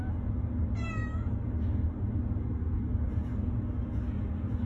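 A cat meowing: a short meow at the very start and a longer one about a second in, over a steady low hum.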